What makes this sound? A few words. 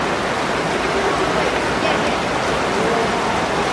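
stream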